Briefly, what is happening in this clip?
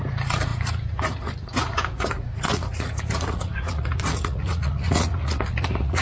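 Foil freeze-dried meal pouch crinkling as its zip seal is opened and the rehydrating food is stirred with a spoon: a run of quick crackles, clicks and scrapes.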